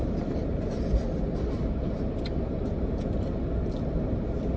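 Steady low background rumble with a few faint clicks from eating.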